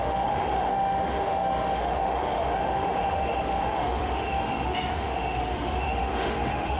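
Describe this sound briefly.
Ride noise of a MARTA rail car in motion, heard from inside the car: a steady rumble of wheels on rail with a steady whine and a few faint clicks.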